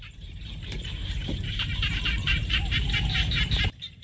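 Frogs calling, a rapid repeating chirp about five times a second that grows louder, over a low rumble, and cuts off suddenly near the end.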